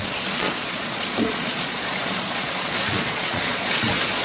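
Meatballs in tomato sauce simmering in a pan on the gas stove: a steady bubbling hiss with a couple of small pops.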